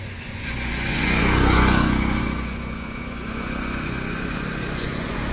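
A small engine running, growing louder to a peak about one and a half seconds in, then easing off to a steadier, lower hum.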